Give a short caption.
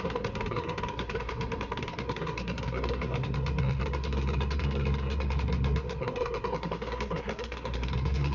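Ski-Doo twin-track race sled's two-stroke engine running with a fast, rough firing.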